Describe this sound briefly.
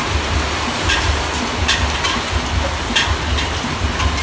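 Irregular light clicks and taps of plastic toy kitchen utensils as a baby monkey handles and mouths them, over a steady low rumble.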